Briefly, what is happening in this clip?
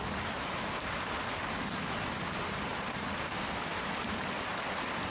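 Steady rain falling throughout.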